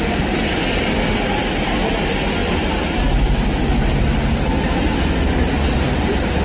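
City street ambience with steady traffic noise. A louder low rumble of a passing vehicle comes in about three seconds in.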